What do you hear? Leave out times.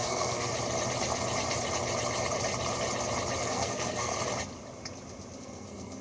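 Roper washing machine running.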